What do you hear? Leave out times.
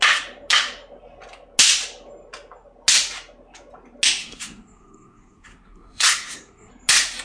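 Plastic cling wrap stretched over a plate of frozen dumplings being pierced with a chopstick to vent it for the microwave.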